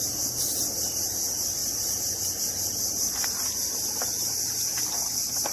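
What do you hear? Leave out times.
Steady high-pitched insect chorus, trilling without a break.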